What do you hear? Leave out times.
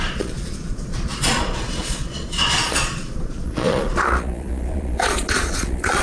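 Spoon and fork clicking and scraping against a ceramic bowl and plastic takeout tubs.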